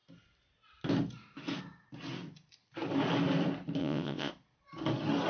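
Unboxed gear being slid and moved around on a table by hand: plastic cases, a power brick and cables rubbing and scraping in three stretches of a second or more, with a few knocks.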